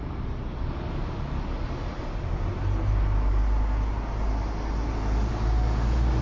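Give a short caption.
Street traffic.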